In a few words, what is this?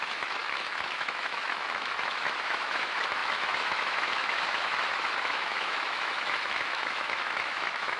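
applause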